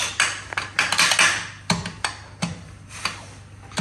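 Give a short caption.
Cordless impact wrench on the lug nuts of a car's wire wheel, hammering in about a dozen short bursts.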